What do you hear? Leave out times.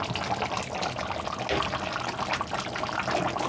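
Pot of brown stew fish bubbling at a rolling boil, a steady crackle of many small pops and ticks.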